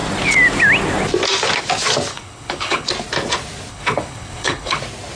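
A bird chirps briefly about half a second in; then a run of light, irregular clicks and taps, about three a second, as papers and desk items are handled at a writing desk in a small room.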